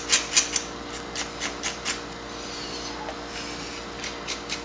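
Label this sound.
knife scraping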